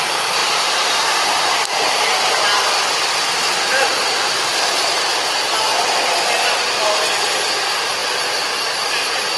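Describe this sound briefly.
Steady outdoor background noise.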